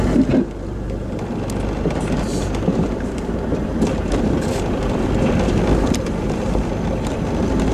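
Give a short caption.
Off-road 4x4 vehicle driving slowly over a rough dirt track, with a steady engine and road rumble and frequent knocks and rattles as it bumps along.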